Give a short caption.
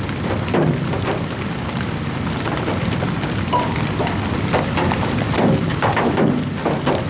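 Rain falling: an even hiss with scattered, irregular sharp taps of drops striking close to the microphone.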